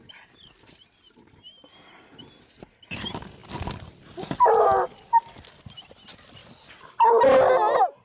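Hunting hounds barking at a possum cornered in a rock crevice while they dig at it. After a quiet start there is some scratching, a bark about four and a half seconds in, then two louder barks near the end.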